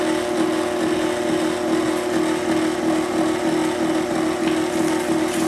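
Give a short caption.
Electric mixer running steadily on its lowest 'stir' speed, a constant motor whir, as it works the last cup of flour into pound cake batter.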